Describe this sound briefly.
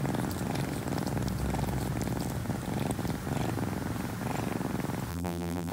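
Young tabby kitten purring steadily, close up.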